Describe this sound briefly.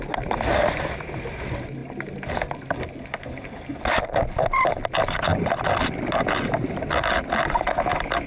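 Underwater sound heard through the snare-mounted GoPro's housing.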